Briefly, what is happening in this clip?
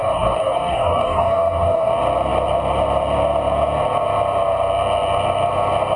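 Off-road vehicle engine running steadily at a cruising pace, heard from on board, its pitch wavering slightly as it goes.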